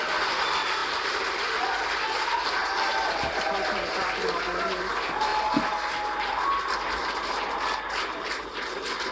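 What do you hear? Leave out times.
A crowd cheering and applauding.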